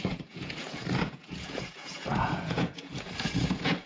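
A wooden stick prying and scraping at a snowmobile's exhaust can, giving irregular knocks and scrapes.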